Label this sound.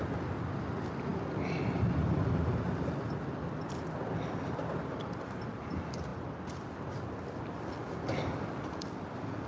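road traffic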